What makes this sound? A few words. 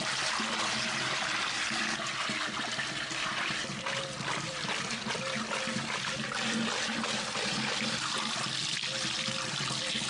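water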